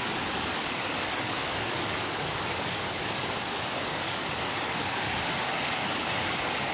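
Waterfall rushing: a loud, steady, unbroken noise of fast-falling water.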